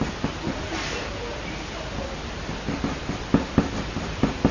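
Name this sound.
coloured pencil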